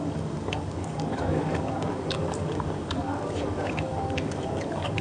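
A man chewing food, with scattered light clicks of metal chopsticks against dishes over a faint murmur of background voices.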